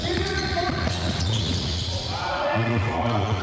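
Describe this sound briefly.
Basketball bouncing on a gym floor during play, with players' indistinct voices and calls ringing in a large hall.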